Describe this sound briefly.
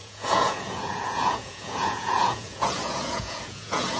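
Numatic Henry cylinder vacuum cleaner running, its metal wand and nozzle sucking along car carpet: a steady rushing hiss of air broken by frequent irregular clicks and scrapes.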